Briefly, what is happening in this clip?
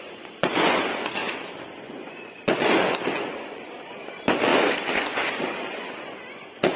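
Aerial firework shells bursting overhead.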